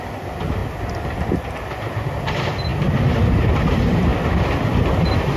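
Meitetsu 5000 series electric train approaching on the track, its running rumble growing steadily louder, with a sharp wheel clack over a rail joint near the end.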